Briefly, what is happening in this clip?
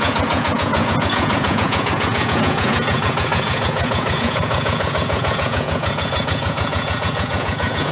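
Single-cylinder diesel engine of a two-wheel hand tractor running with a fast, even chugging.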